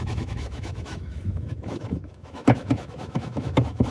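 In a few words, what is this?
scrubbing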